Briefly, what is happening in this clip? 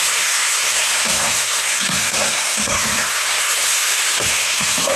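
Sliced onions and garlic sizzling as they sauté in hot oil in a frying pan, stirred with a metal slotted spoon that scrapes and clicks against the pan.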